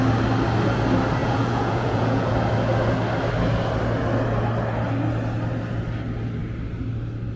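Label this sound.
vehicle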